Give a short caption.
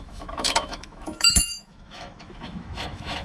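Ratchet wrench clicking in runs of short back-and-forth strokes as the nuts of a steel bumper mounting clamp are undone.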